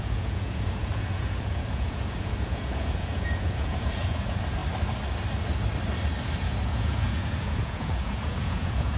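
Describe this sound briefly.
Freight train cars rolling past with a steady rumble of steel wheels on rail.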